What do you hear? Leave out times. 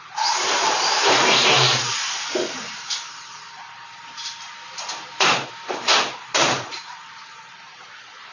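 Aluminium framing profiles and tools being handled: scattered sharp clicks and light metal knocks.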